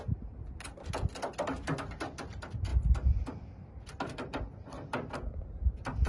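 Quick, irregular sharp taps and clicks in clusters: a hooded crow's beak knocking on a walnut and the ledge it stands on. A low rumble runs underneath.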